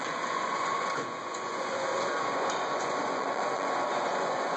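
Jones & Lamson turret lathe running with its spindle turning: a steady mechanical running noise with a thin high whine that drops away about a second in, and a few light clicks.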